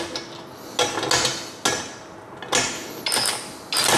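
Small metal mounting hardware and tools being handled while a bracket is bolted down: a handful of scattered clicks and knocks, with a louder clatter near the end.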